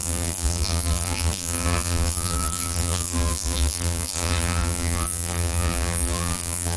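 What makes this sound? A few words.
puppy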